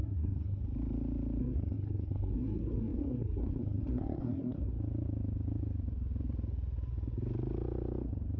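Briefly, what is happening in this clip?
Dirt bike engine running under way, its pitch rising and falling several times as the throttle is opened and closed.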